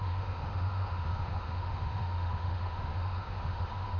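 Airbus A350 cockpit noise while taxiing: a steady low hum with a thin steady tone above it, from the idling engines, air conditioning and ground roll.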